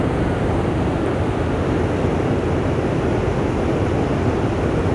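Steady rush of the Reuss river's water pouring over a low weir.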